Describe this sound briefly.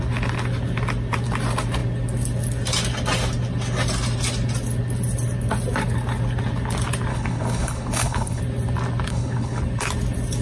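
A boxed doll's packaging being handled.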